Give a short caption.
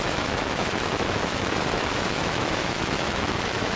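Wind rushing across the microphone through the open window of a moving car: a loud, steady rushing noise.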